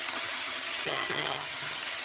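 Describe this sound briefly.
Chopped leeks sizzling steadily in a large stainless-steel stockpot as they are sweated.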